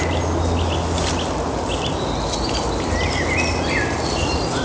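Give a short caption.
Small birds chirping on and off over a steady low outdoor rumble, with faint short rasping scrapes of a blunt knife stripping the bast off a dried nettle stem.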